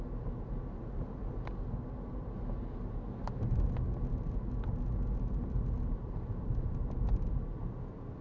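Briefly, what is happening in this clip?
Car interior noise while driving on a wet road: a steady rumble of engine and tyres, with a few short thumps.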